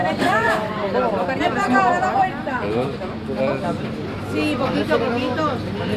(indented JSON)
{
  "title": "Sevilla, Provinz Sevilla, Spanien - Sevilla - fritteria",
  "date": "2016-10-10 09:00:00",
  "description": "At a spanish fritteria kiosk in the morning. The sound of people talking and ordering freshly fried goods.\ninternational city sounds - topographic field recordings and social ambiences",
  "latitude": "37.40",
  "longitude": "-5.99",
  "altitude": "9",
  "timezone": "Europe/Madrid"
}